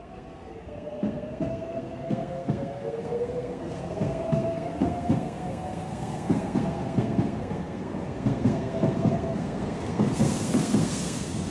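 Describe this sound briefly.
Sotetsu 8000 series electric train pulling out.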